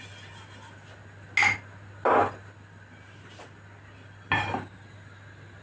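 Three short clatters of a crêpe pan and kitchen utensils being set down and picked up, the second, a little under two and a half seconds in, the loudest.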